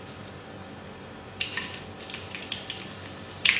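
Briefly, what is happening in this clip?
Mustard seeds popping in hot oil in a frying pan during tempering, with dried red chillies just added: a few scattered sharp pops.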